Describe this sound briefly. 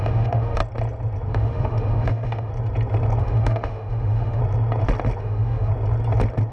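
Bicycle rolling over brick pavers and rough pavement, heard through its handlebar-mounted camera: a steady low rumble of road vibration and wind, with frequent sharp clicks and rattles as the wheels hit bumps and joints.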